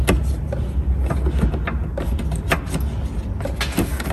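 Small clicks and ticks of a plastic trim clip being worked loose from a wheel-arch liner by hand, scattered irregularly over a low steady hum.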